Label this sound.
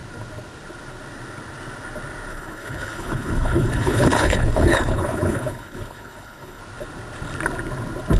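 surf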